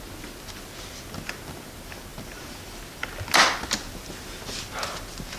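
A single sharp click about three and a half seconds in, followed by a fainter click; otherwise faint room tone.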